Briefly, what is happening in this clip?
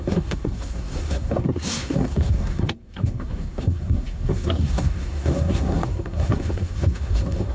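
Hands working at the steering column: clicks, knocks and rattles as the steering hub's 14 mm nut is threaded back onto the shaft, over a steady low rumble.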